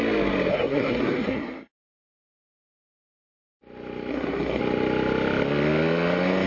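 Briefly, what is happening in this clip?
Puch MS50 moped's fan-cooled two-stroke single with a 70 cc cylinder, heard onboard while riding: the engine note falls as it slows.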